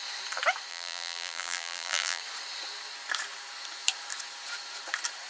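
A few faint, short plops and clicks as cut carrot and potato pieces are dropped by hand into a steel pot of hot water, over a low steady hiss.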